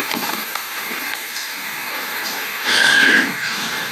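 Near quiet, with a few faint clicks in the first second and a half, then one short nasal breath, a sniff or snort, about three seconds in.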